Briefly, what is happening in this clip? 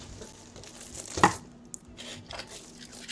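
Crinkling and rustling of card packaging being handled, in short bursts.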